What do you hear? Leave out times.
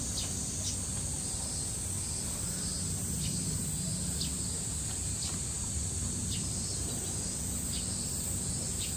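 Steady high-pitched drone of summer cicadas.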